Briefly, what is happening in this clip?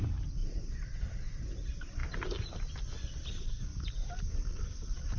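Steady high buzz of insects.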